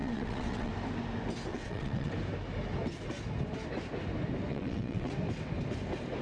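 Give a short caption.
A British Rail Class 60 diesel locomotive approaches and passes.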